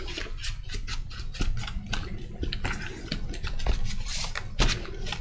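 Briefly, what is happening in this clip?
Hands smoothing glued paper cutouts flat onto a journal page with a palm and a folded tissue: faint, scratchy paper rubbing and rustling in a run of short strokes.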